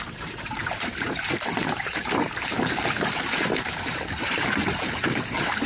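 Dog pawing and digging at the water in a plastic kiddie pool, a continuous run of irregular splashes and sloshing.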